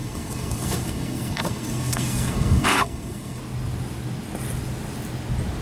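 Fingers scraping and crumbling loose soil while pulling a buried coin out of a dug hole, with a few faint clicks and one sharper scrape about two and a half seconds in. A steady low hum runs underneath.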